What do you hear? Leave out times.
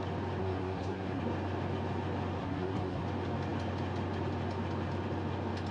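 Steady mechanical background hum with an even hiss, like a running air conditioner, with a few faint light clicks from small items being handled.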